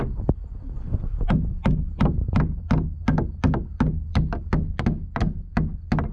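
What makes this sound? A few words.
hammer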